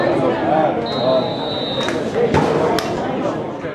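Voices of players and spectators around a football pitch, with a referee's whistle blown twice: a short pip, then a blast of about a second. Two sharp knocks come near the end.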